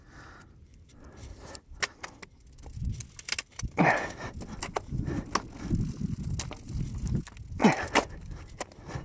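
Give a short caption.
Mountain bike rolling over a leaf-covered dirt singletrack.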